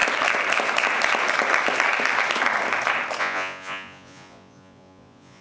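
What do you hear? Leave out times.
Audience applauding.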